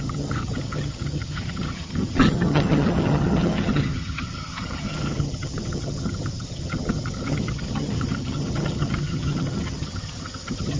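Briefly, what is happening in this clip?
Bicycle coasting downhill on a dirt singletrack, picked up through a handlebar-mounted GoPro: a steady rumble of tyres over the dirt and the bike rattling.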